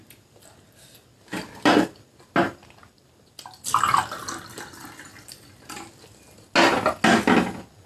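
Water poured from a plastic jug into a glass about three and a half seconds in, among scattered short mouth noises of eating and drinking.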